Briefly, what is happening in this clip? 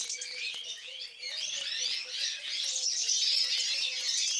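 European goldfinch singing.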